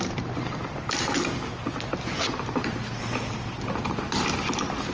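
Sharp metallic clicks and snips of wire strippers working a copper hot wire into a hook for a light switch's terminal screw, with the switch and its plastic box rattling in hand. The loudest click comes about a second in and another about four seconds in, with smaller ticks between.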